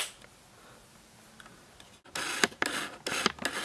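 A few isolated soft clicks, then, after an abrupt cut about two seconds in, dense rustling and clicking right at the microphone, like hands or clothing brushing against the camera.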